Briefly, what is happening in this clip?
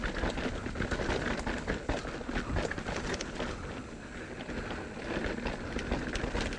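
Mountain bike descending a dirt downhill trail: a steady rush of tyre and rolling noise with frequent sharp clicks and knocks from the bike rattling over bumps.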